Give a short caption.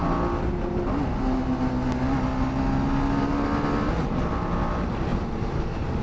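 Motorcycle engine held at high revs under hard riding, its pitch mostly steady with a couple of brief dips, over heavy wind rush on a helmet-mounted mic.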